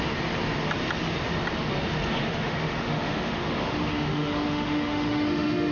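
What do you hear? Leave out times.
Passenger train running along the line, heard from inside the coach: a steady rumble of wheels and track.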